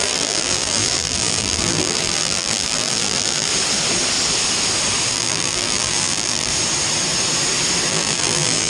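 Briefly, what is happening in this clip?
Pressure washer lance spraying a high-pressure water jet onto a muddy tractor tyre and wheel: a steady, high-pitched hiss and whine of the spray.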